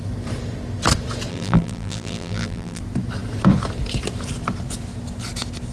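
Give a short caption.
Green slime squeezed and worked by hand and pressed into a clear plastic tub: scattered small clicks and crackles, with three louder knocks spread through, over a steady low hum.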